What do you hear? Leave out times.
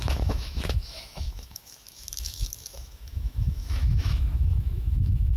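Dry twigs and brush crackling and rustling in irregular short clicks as a shot cottontail rabbit is reached for by hand and pulled out of a rock crevice.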